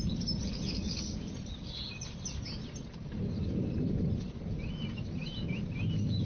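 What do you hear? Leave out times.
Songbirds chirping and calling.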